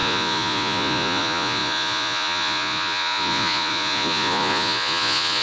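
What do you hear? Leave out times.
Handheld leaf blower running, a steady rush of air with a thin whine on top.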